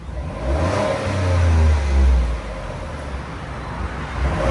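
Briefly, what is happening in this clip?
A 2021 Ford F-150 Tremor's 3.5-litre EcoBoost twin-turbo V6 on its stock exhaust.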